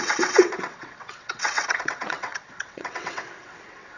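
Domestic cat chattering at a window: fast runs of clicking, with a few short bleating tones in the first second. A second run of clicks follows after a brief pause and fades out near the end.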